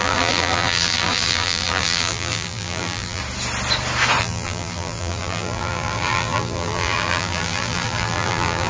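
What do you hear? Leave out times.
Garden hose spray nozzle spraying water over a bare engine block from a 1952 Dodge M37, rinsing it.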